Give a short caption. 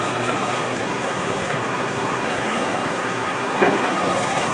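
Caterpillar excavator's diesel engine and hydraulics running steadily while it lifts heavy wooden timbers.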